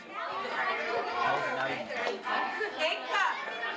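A group of children and adults chattering, many voices talking over one another at once.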